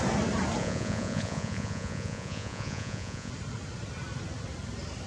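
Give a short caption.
Road traffic going by.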